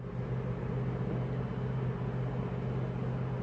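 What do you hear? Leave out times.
Steady low mechanical hum, like a motor or fan running.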